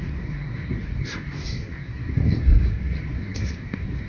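Wax crayon scratching on paper in a few short colouring strokes, with one soft low thump a little past halfway.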